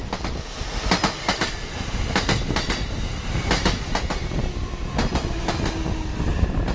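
Freight train running through the station: a heavy rumble with irregular clacks of wheels over rail joints. A faint whine starts near the end.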